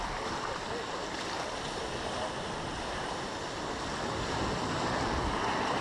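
Sea waves surging through rocks into a rocky tidal pool, a steady rush of water that swells louder over the last couple of seconds.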